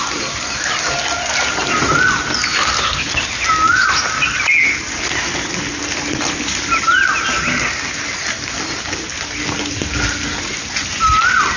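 Indian peafowl (peacock) giving short calls over and over at irregular intervals.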